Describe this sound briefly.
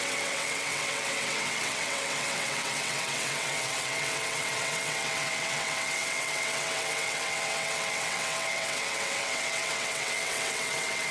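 Automatic tank polishing machine's abrasive belt heads grinding along a metal tank shell: a loud, steady grinding hiss with a high whine over motor hum.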